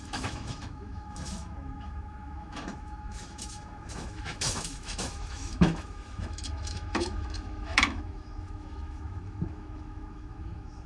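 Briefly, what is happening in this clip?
Someone rummaging among hand tools for a screwdriver: scattered clicks, knocks and clatter.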